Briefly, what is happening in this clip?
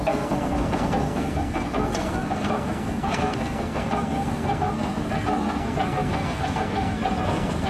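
Achenseebahn steam locomotive No. 2, a small metre-gauge rack-railway tank engine, running slowly: steam hissing with quiet rhythmic exhaust beats and wheels clicking on the rails.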